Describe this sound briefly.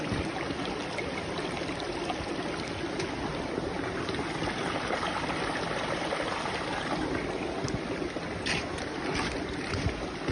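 Steady rushing of a mountain brook, with a few sharp footsteps on the rocky trail.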